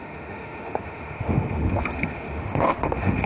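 River water sloshing and splashing right at a microphone held at the water's surface while swimming, with a cluster of sharp splashes or knocks about two and a half seconds in.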